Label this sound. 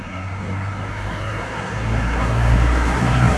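motor vehicle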